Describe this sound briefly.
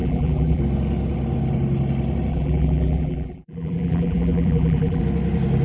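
Ship's engines droning steadily, heard on board a RoRo ferry, with a low, even throb.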